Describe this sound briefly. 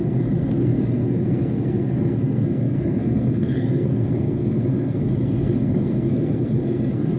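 Steady, low-pitched cabin noise of an Airbus A330-200 in flight: the even rush of engines and airflow, unchanging in level.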